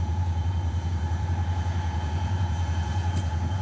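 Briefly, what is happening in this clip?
Diesel road locomotive leading a freight train of tank cars at walking pace: a deep steady engine drone, with a steady high-pitched wheel squeal over it and a few sharp clanks along the way.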